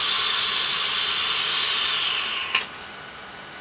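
Sub-ohm vape drag at 0.25 ohms and 39 watts: the dripping atomizer's coil sizzles and air hisses through it in one long, steady draw. The draw stops with a short click almost three seconds in.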